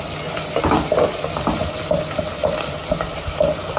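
Chopped onions and ginger-garlic paste sizzling in hot oil in a metal pot while a wooden spatula stirs and scrapes them. A few sharper knocks of the spatula against the pot come about two and three and a half seconds in.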